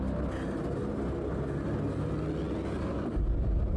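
Truck engine idling with a steady low rumble. A deeper, heavier rumble swells in about three seconds in.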